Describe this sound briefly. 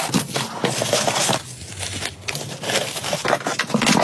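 Kraft paper and wrapping paper rustling, crinkling and tearing in the hands as small items are wrapped, in irregular bursts with short pauses between.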